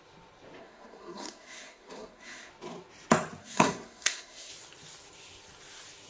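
Hands working a pattern on a cutting table: a few short rubbing, scraping strokes, then three sharp clacks about half a second apart a little past the middle, then quieter handling.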